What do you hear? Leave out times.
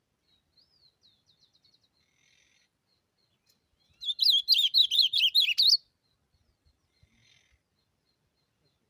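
Songbird singing from a trap cage.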